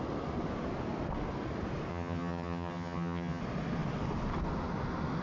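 Steady rushing noise with a few scattered, irregular sharp clicks of footsteps on rock.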